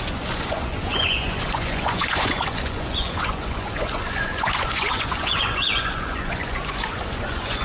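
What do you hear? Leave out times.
Small splashes and drips of river water as a net is handled in the water, with scattered short, sharp splashes over a light trickle.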